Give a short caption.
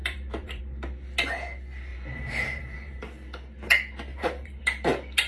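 A child making percussive mouth sounds, beatbox-style: an uneven string of sharp clicks and pops, some dropping in pitch, over a steady low hum.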